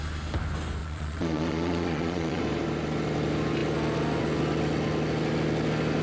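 Heavy diesel semi truck under way, heard from inside the cab: a steady low engine drone with road noise, its note changing abruptly about a second in and again near the end.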